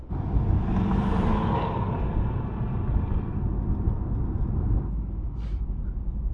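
A car's engine and road noise heard from inside the cabin while driving, a steady low rumble that sets in just after the start, with a louder rush in the first couple of seconds.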